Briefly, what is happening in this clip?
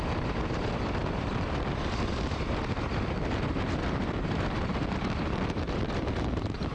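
Go-kart running flat out around a track, with a steady whine that dips and recovers in pitch a few times, under heavy wind noise on the microphone.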